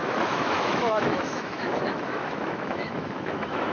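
Wind rushing over the microphone of a camera carried on a moving bicycle, a steady loud noise, with a faint voice about a second in.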